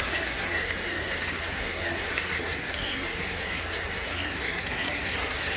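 Large flock of cormorants taking off and flying low over the water: a steady rush of wingbeats and splashing, with scattered faint short bird calls and a steady low rumble underneath.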